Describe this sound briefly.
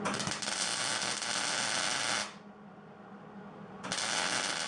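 MIG welder striking two welds.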